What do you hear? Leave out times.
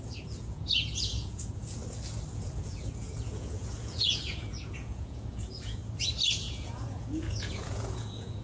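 Birds chirping.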